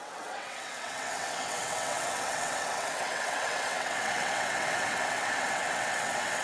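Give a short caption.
Hot-air blower running, aimed at a phone's screen to heat and soften the adhesive holding the display.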